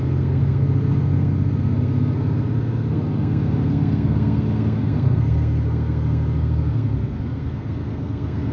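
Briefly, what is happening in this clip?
Diesel engine of a Mercedes-Benz Citaro C2 G articulated bus with a Voith automatic transmission, pulling under acceleration.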